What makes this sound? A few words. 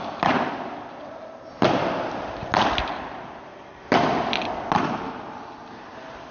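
padel racket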